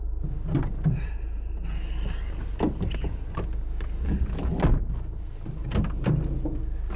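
Car door and cabin clunks as someone gets into a car: about six separate knocks, the loudest about four and a half and six seconds in, over a steady low engine hum.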